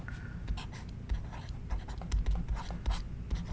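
Stylus scratching and tapping on a drawing tablet during handwriting: a string of short, irregular pen strokes over a low steady hum.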